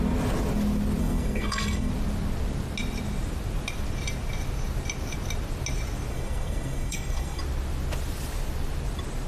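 Knife and fork clinking and scraping against a china plate while a steak is cut and eaten: a dozen or so light, irregular clinks with a brief ring.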